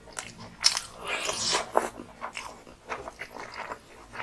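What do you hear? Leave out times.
Close-up eating sounds of chicken curry and rice eaten by hand: wet chewing and smacking with many small mouth clicks, and squelching of rice being mixed into the curry with the fingers. A few louder, longer noisy sounds come several times through.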